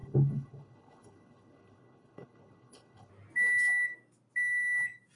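Microwave oven's end-of-cycle signal: three high single-pitched beeps, each about half a second long and a second apart, starting about three and a half seconds in, which mark the end of the one-minute cook on high power. A single sharp knock comes just before, near the start.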